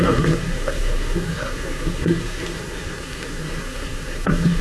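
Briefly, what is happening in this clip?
Small waves lapping against the hull of an aluminum fishing boat, with scattered knocks and clicks in the boat.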